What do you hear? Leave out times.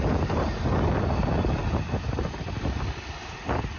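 Wind buffeting the microphone over the rumble of a moving vehicle, gusting unevenly.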